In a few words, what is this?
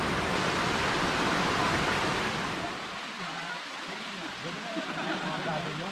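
stream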